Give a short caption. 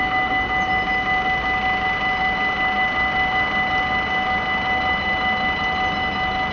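Dutch level-crossing warning bells ringing fast and steadily.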